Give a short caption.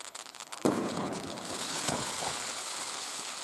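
Aerial fireworks: shells bursting with loud bangs.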